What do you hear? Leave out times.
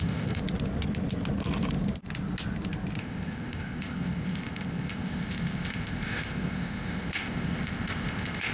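Wood fire crackling and popping inside a cast refractory batchbox rocket burner, with scattered sharp crackles over a steady low rumble.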